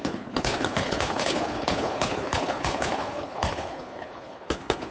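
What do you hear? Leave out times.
A 1.4G consumer firework cake firing aerial shells.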